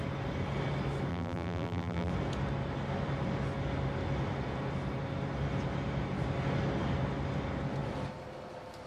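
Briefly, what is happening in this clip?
Factory machinery running with a steady hum and a low drone, slowly getting a little louder.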